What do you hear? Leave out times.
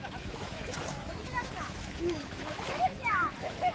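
Indistinct voices of several people talking and calling out in the background, over a steady low rush of wind on the microphone.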